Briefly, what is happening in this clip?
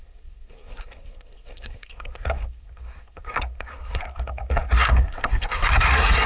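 Underwater sound picked up by a diver's camera: water rushing and gurgling over the microphone in several loud bursts, with sharp knocks and scrapes in between.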